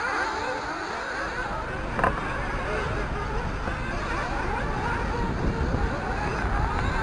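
Nitro RC buggy engines whining and revving at a distance, their pitch rising and falling. About a second in, a louder steady low rumble comes in under them, with a single click a second later.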